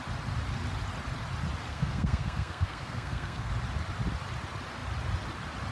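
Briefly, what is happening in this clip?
River water running over rocks, a steady rush, with low wind rumble on the microphone.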